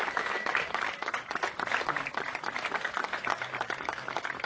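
Crowd applauding: many hands clapping steadily throughout.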